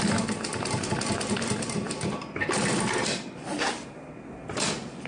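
Industrial sewing machine stitching a hem through a compensating presser foot, its steady run stopping under half a second in. Then come the rustle of the fabric being drawn out from under the foot and a few light clicks, one sharper click near the end.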